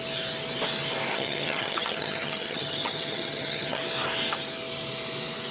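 Vacuum cleaner running steadily, its motor whine holding one pitch, with a few faint clicks of dirt being sucked up.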